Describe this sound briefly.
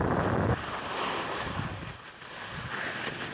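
Skis sliding and scraping over the snow of a groomed slope through a series of turns.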